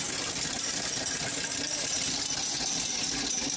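The engine of a small toy-train locomotive idling steadily at close range, a constant low hum.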